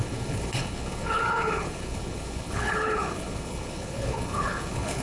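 A cat meowing twice, each meow about half a second long with a pitch that rises and then falls, followed by a fainter third call near the end. A single sharp click comes just before the first meow.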